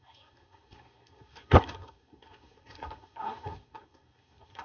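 One loud knock about one and a half seconds in, among scattered light clicks and rustles of things being handled.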